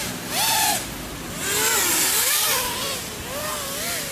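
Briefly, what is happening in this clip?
Micro quadcopter's brushless motors (DYS 1104 4000 kV) spinning Gemfan 3025 props: a whine that rises and falls in pitch as the throttle changes.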